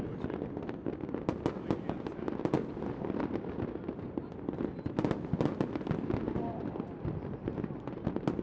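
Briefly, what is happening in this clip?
Fireworks display going off in a continuous barrage: rapid, irregular bangs and crackles one after another over a steady haze of noise.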